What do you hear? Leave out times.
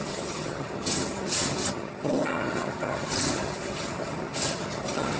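Handling sounds: parchment paper rustling and a metal bread peel knocking on the countertop while a proofed loaf is turned out of its banneton. There are a handful of short rustles and knocks.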